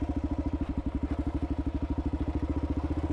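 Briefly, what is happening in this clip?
Kawasaki KLR650's single-cylinder four-stroke engine running at low revs, rising and falling with the throttle several times.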